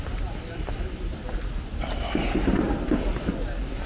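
Footsteps on stone paving, irregular knocks, with indistinct voices of people around that are loudest a little after halfway.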